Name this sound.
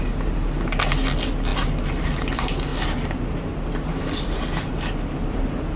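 chewing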